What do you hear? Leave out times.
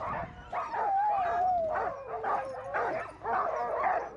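A team of harnessed sled dogs barking and yipping excitedly, many overlapping barks in quick succession.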